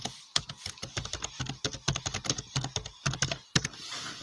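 Typing on a computer keyboard: a quick, irregular run of key clicks, several a second, that stops about four seconds in.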